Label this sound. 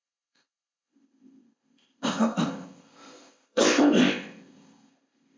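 cough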